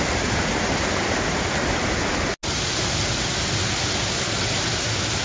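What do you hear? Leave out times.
Waterfall, a steady rushing of falling water.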